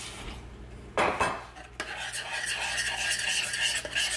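Tap water running briefly into a stainless steel pot, a knock as the pot is handled, then a wire whisk beating rapidly against the inside of the pot with quick metallic clinks, mixing PB2 powdered peanut butter with water.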